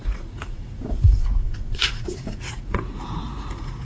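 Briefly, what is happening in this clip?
Tarot cards being handled and gathered together, a few faint clicks and soft rustles.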